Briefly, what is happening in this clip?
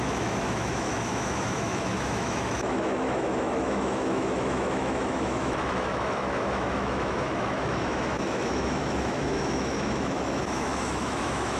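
Lockheed C-130 Hercules transports' four turboprop engines running at high power on take-off: a loud, steady drone, with the sound changing abruptly several times between clips.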